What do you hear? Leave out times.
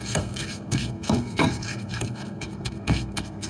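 A spoon stirring halved strawberries and sugar in a glass bowl, knocking and clicking against the bowl at an irregular pace.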